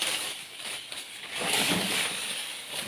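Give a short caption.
Banana leaves rustling and scattered knocks and thuds as a man climbs and works high in a banana tree, with a bird calling in the background.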